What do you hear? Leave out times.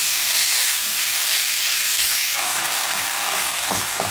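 Ground chicken sizzling as it fries in a hot non-stick frying pan, stirred and broken up with a plastic spatula, with a few light knocks of the spatula against the pan.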